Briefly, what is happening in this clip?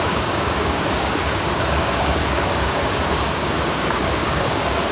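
Stream water running steadily over rocks.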